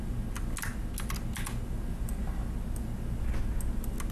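Computer keyboard typing: scattered, uneven key clicks as commands are entered in a terminal, over a steady low hum. A louder low rumble swells for about a second a little past three seconds in.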